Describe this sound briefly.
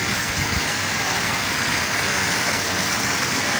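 Water from a fountain pouring and splashing into its pool: a steady, even hiss.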